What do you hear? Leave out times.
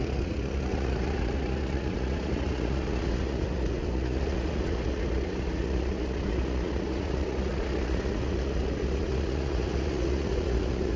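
Sodi kart's engine running at speed under the driver, its pitch rising and falling through the corners, over a heavy, steady wind rumble on the kart-mounted camera.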